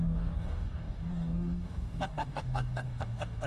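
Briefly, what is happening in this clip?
BMW 1 Series (E8X) engine heard from inside the cabin while being driven hard.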